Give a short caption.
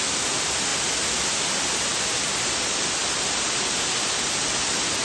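Shifen Waterfall, a broad curtain of water falling over rock ledges into a pool, making a steady, unbroken rushing sound.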